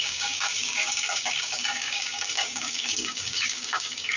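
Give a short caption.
Mustard seeds crackling and popping in hot oil in a kadai.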